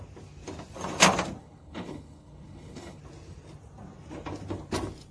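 A padlock being unlocked with a key and knocking against the steel locking bar and hasp of a shipping container door: a handful of separate metallic clanks and rattles, the loudest about a second in.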